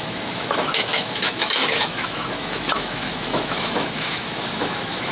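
Kitchen knife slicing boiled offal on a wooden cutting board: a quick, uneven run of sharp knocks, about two to three a second, as the blade comes down through the meat onto the board.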